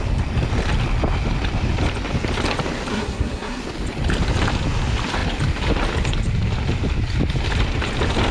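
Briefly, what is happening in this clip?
Mountain bike descending a loose dirt and gravel trail: wind buffeting the microphone with a heavy low rumble, over the crunch and rattle of tyres and bike parts on rough ground.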